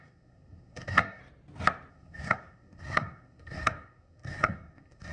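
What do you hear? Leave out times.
Chef's knife chopping an onion on a wooden cutting board.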